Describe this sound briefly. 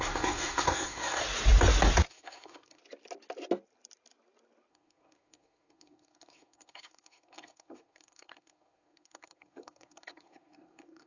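Hands handling a laptop on a table, with scattered clicks, taps and light knocks.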